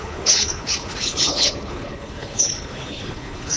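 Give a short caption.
Birds chirping in short, scattered high-pitched bursts over a low, steady background hum.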